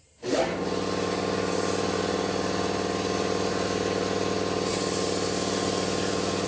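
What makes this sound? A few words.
electric motor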